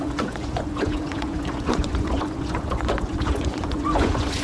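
Wind on the microphone aboard a small fishing boat on choppy water, a low rumble with scattered light ticks and a faint steady hum underneath.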